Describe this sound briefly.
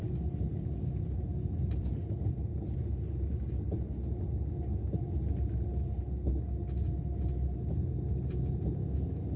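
The rear-mounted Scania DC13 straight-six diesel of a Scania K410 double-decker coach running as the coach drives, heard from inside the lower deck: a steady low rumble with occasional light clicks and rattles.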